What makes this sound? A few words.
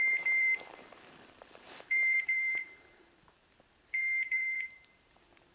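beeper collar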